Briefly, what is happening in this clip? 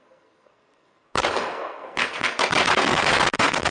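A taped block of 270 firecrackers going off.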